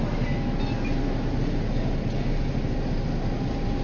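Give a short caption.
Steady low rumble and hiss of supermarket background noise in a refrigerated produce aisle, with a faint steady hum and a few light clinks.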